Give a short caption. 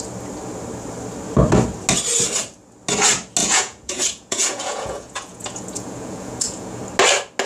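Metal spoon scraping and clinking against a wooden bowl as thick, creamy pot pie filling is scooped out, in quick runs of short strokes with brief pauses between them.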